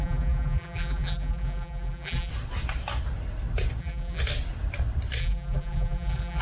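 A handful of sharp, irregular clicks and taps of small plastic and metal parts as the carbon brushes are prised out of the back of a brushed cordless drill's motor with a small screwdriver, and the screwdriver is laid down on the bench mat.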